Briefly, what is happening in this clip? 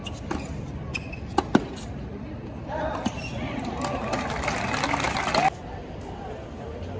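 Tennis rally: sharp, irregular racquet strikes on the ball and ball bounces, over a steady murmur from the crowd.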